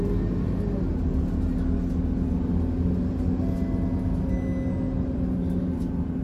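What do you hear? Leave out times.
Scania K230UB bus's five-cylinder diesel engine and drivetrain running as the bus drives, heard from inside the passenger cabin as a low rumble with a steady hum.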